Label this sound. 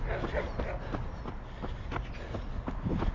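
footsteps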